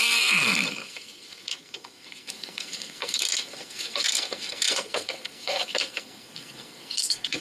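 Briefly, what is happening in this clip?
A power tool running in several short bursts, its pitch rising and falling, as it undoes the bolts of the right-hand engine mounting. Between the bursts come scattered metal clicks and knocks of tools on the mount.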